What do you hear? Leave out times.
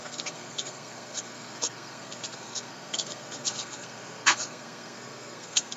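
2014-15 Upper Deck Masterpieces hockey cards being flipped through and sorted by hand: light, irregular clicks and snaps of card edges, a dozen or so.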